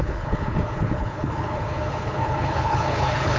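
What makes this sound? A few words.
freight train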